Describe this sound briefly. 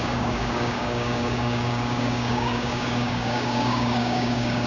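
A steady mechanical hum with a low drone, like a motor or engine running nearby.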